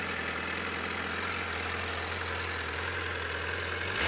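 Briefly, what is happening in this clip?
2010 Honda CBR1000RR's inline-four engine idling steadily.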